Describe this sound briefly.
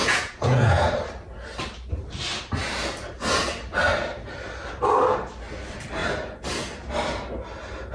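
A man breathing hard and fast, each breath in and out heard as a rough rush of air, winded from a long set of burpees and squats.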